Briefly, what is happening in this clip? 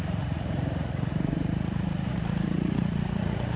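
Yamaha Raptor 700 quad's single-cylinder engine running under way, its note rising and falling with the throttle.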